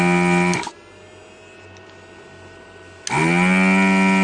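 Vacuum pump of a Katsu ZD8915 desoldering station running as the gun's trigger is pulled to suck solder from a circuit board's pads: a loud, steady hum that cuts off just under a second in, then starts again about three seconds in, rising briefly in pitch as it spins up.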